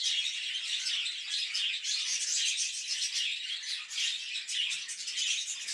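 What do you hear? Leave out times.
A flock of budgerigars chattering continuously, a dense, unbroken mix of many rapid high chirps.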